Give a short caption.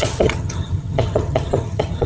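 Plastic snooze/dimmer button on a clock radio clicking under repeated presses, a dozen or more short clicks at an uneven pace, as it steps through the display's brightness levels.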